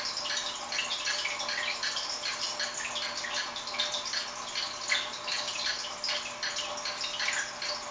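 Fish tank water trickling and dripping in a dense, irregular patter of small splashes, faint, over a steady hum.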